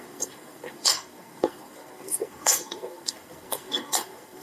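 Crisp crust of a cream-filled puff crackling as it is torn apart by hand: a string of short, sharp crackles and clicks, the loudest about a second in and again near the middle.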